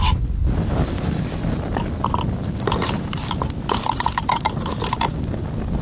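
Metal spoon clinking and scraping in a stainless steel cup, with a quick run of short ringing clinks from about two seconds in. Under it, a campfire crackles over a steady low rumble.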